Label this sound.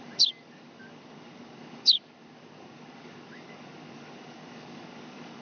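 sparrow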